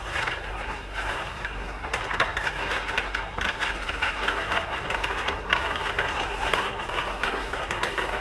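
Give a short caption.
Steam locomotive standing in the station with steam rising from it.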